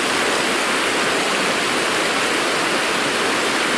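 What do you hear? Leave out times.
Mountain river flowing over a shallow gravel bed: a steady, unbroken rush of water.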